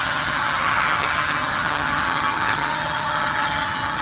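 Electric motor and propeller of an Elektro-UHU RC glider running steadily under power as it climbs after launch: a steady hum with a higher whine that rises slightly about halfway through, over wind noise on the microphone.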